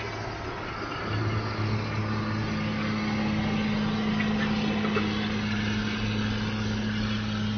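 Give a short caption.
John Deere four-wheel-drive tractor's diesel engine running steadily under load as it pulls a disc through crop stubble.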